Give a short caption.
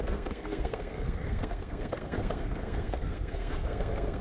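Electric mountain bike descending a dirt trail: wind buffeting the microphone and the tyres rolling over the ground, with scattered knocks and rattles from the bike over bumps.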